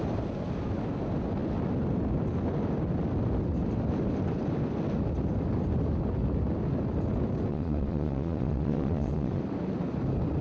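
Steady rushing, rumbling wind noise over the onboard camera of a high-power carbon fiber rocket as it falls back toward the ground.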